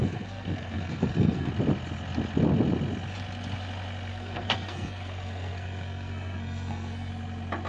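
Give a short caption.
Doosan compact excavator's diesel engine running steadily with a high steady whine over it as it digs and swings soil.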